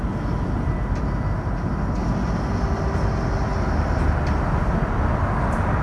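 Guideway switch of a rubber-tyred automated guideway transit line changing position over a steady low rumble of station noise: a faint mechanical whine for about two seconds around the middle as the left channel-shaped guide rail retracts and the straight-running guide rail returns.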